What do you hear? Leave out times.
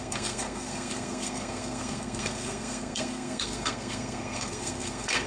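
Metal tools and copper plumbing fittings being handled: scattered clinks and knocks.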